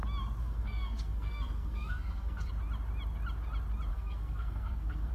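A flock of geese honking, many short overlapping calls repeating a few times a second, over a steady low rumble.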